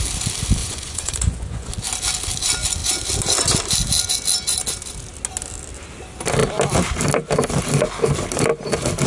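Dry black peppercorns pour from a steel tumbler onto a stone grinding slab with a rattling patter. From about six and a half seconds in, a run of sharp clicks and knocks follows as the pepper is worked on the stone.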